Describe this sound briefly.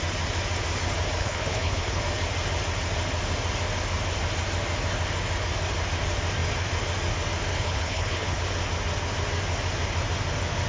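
Forklift engine running steadily as it drives with a heavy load of sawn slabs.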